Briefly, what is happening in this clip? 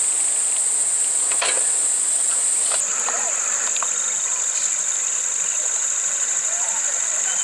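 Steady high-pitched drone of insects.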